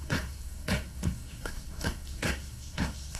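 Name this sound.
flashlight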